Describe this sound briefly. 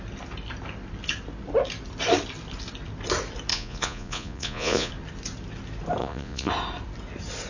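A person eating pork knuckle: wet chewing and lip smacks, irregular.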